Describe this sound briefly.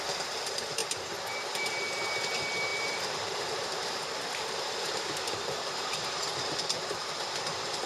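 Ride-on miniature railway locomotive running along small-gauge track, a steady running noise with its wheels clicking over the rail joints.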